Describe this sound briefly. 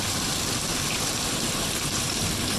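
Heavy rain pouring steadily onto leaves and waterlogged ground.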